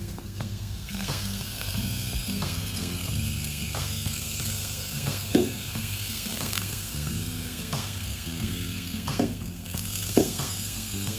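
Carbonated drink fizzing in a glass: a steady hiss, with a few short clicks about five and a half, nine and a half and ten and a half seconds in.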